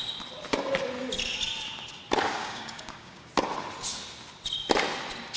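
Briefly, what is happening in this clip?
Tennis ball struck by rackets in an alternating baseline rally.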